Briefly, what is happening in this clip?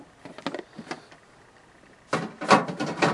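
Handling noise of objects on a table.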